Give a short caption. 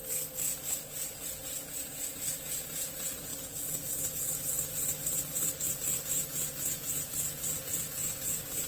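Abrasive sanding pad pressed against a hazel wood box spinning on a wood lathe: a rapid, pulsing rasp over the lathe's steady hum.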